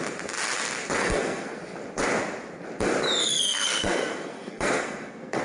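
Aerial fireworks bursting close overhead: a string of sharp bangs, about one a second, each trailing off in crackle. A short falling whistle sounds a little past three seconds in.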